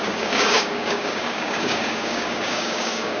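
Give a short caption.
A countertop being wiped by hand: a series of short swishing strokes.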